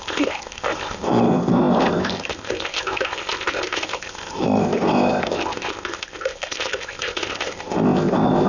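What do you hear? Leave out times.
Water trickling and pouring.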